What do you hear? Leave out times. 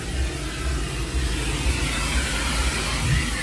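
Vacuum cleaner running steadily, sucking up crumbs from a car's interior.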